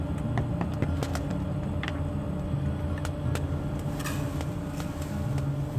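Paper wrapping crinkling and rustling as a small package is unwrapped by hand, with scattered light clicks and taps and a longer crinkle about three and a half seconds in.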